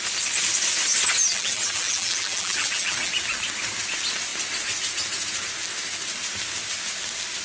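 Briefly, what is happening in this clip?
Red-hot metal balls sizzling and hissing as they sear into the flesh of a cut watermelon, steaming its juice.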